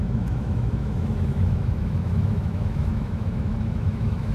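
A car's engine and tyre noise heard from inside the cabin while driving: a steady low rumble.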